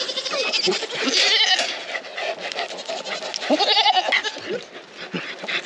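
Goats bleating, several calls with two loud, quavering bleats about one and three and a half seconds in.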